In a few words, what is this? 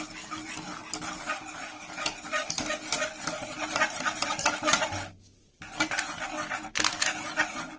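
whisk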